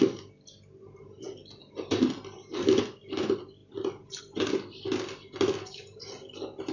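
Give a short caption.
Metal spoon clinking and scraping in a glass bowl while scooping up liquid, with wet slurping and chewing close to the microphone, in short irregular bursts.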